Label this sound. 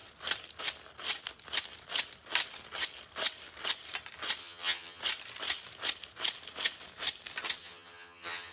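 plastic pieces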